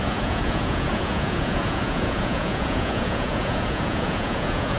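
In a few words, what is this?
river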